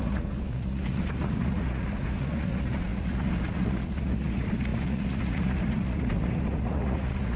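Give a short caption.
Wind buffeting the microphone of a camera on a mountain bike, with the tyres rumbling over a gravel forest road as the bike picks up speed.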